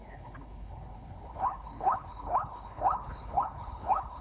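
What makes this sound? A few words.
animal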